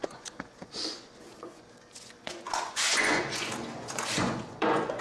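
Knocks and taps of a refrigeration condensing unit's metal frame being set down and shifted on the floor, then two louder, longer stretches of handling noise about halfway through and near the end.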